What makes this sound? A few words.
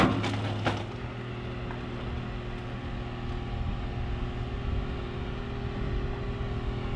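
wheel loader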